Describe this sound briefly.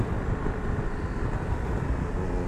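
Cruiser motorcycle engine running steadily at road speed, heard from the rider's seat over a heavy low rush of wind and road noise.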